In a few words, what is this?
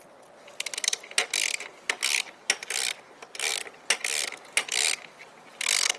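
socket ratchet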